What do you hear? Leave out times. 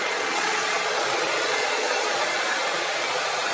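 CamVac CGV336-4 twin-motor dust extractor running steadily with both motors on, a continuous rush of air and motor noise drawn through the 2.5-inch hose. The wood lathe spins a pen blank that is being sanded with hand-held abrasive paper.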